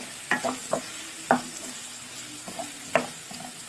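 Wooden spatula scraping and knocking against a nonstick kadai in irregular strokes as chopped onions are stirred in hot oil, with a faint sizzle of the onions frying underneath.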